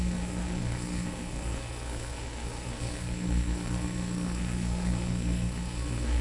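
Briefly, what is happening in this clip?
Steady electrical hum on the broadcast audio line, a low buzz with many evenly spaced overtones that does not change.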